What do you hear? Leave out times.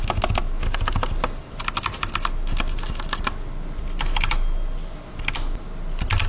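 Typing on a stock Redragon Fizz K617 60% mechanical keyboard with Outemu switches.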